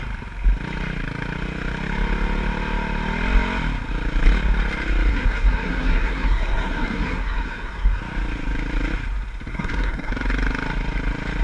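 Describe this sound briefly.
Dirt bike engine revving up and down as the bike climbs a rocky trail.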